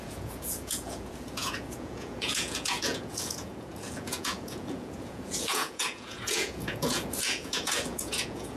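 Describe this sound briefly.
Scattered clicks and light taps of a sheet-metal access panel being handled and fitted against the back of a refrigerator.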